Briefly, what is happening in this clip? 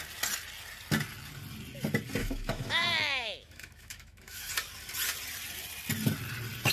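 Clicks, knocks and rattles from a plastic toy monster-truck train with rubber tyres being handled.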